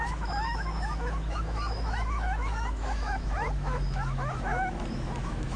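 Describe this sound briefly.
A litter of three-week-old Belgian Shepherd puppies whining and squeaking without pause, many short rising and falling squeals overlapping, over a steady low rumble.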